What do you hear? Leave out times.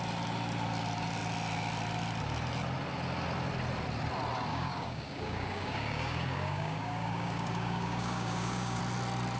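Small DC electric motor of a model tractor running steadily with a motor hum and whine.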